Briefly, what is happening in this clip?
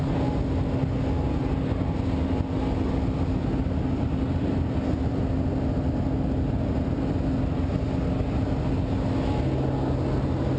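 Light aircraft's engine and propeller running steadily, a loud, even drone with a constant low hum, heard from inside the cabin.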